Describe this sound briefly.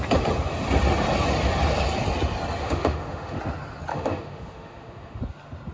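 Hankai Tramway 701-type tram running past on its track.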